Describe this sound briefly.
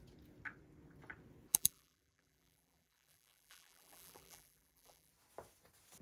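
Metal spoon clinking against a ceramic dish over a low steady hum.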